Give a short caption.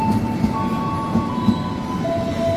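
Railway passenger coaches rolling slowly past, with the wheels rumbling on the rails, thin squealing tones that shift in pitch, and an occasional sharp clank.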